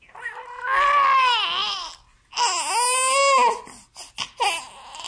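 Young baby crying in three long, high-pitched wails that rise and fall in pitch, with short breaths between them: the fussy crying of an overtired infant before a nap.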